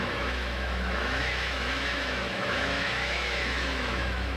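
Military Mercedes-Benz G-Class off-roader's engine revving up and down as it drives through sand, its pitch rising and falling over a steady low rumble.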